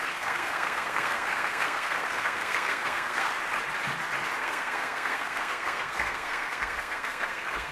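Audience applauding in a conference hall, a steady dense clapping that eases slightly near the end, at the close of a speech.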